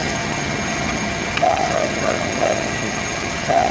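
Several short animal calls, a quick run of four or five about one and a half seconds in and one more near the end, over a steady hiss.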